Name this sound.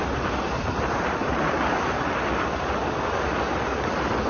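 wind noise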